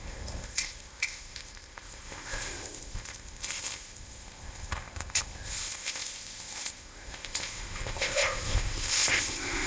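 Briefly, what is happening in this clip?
Pruning shears snipping thin birch twigs.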